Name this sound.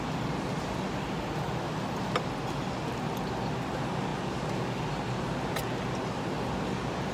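background noise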